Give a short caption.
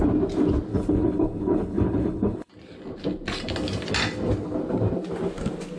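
Plastic spoon scraping and clicking in a plastic bowl as puppy kibble is mixed with milk.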